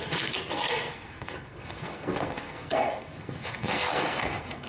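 A shipping package being opened by hand: rustling and scraping of the packaging, a sharp click about a second in and another near three seconds, and a longer rasping rustle around four seconds in.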